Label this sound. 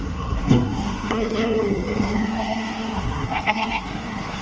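baling machine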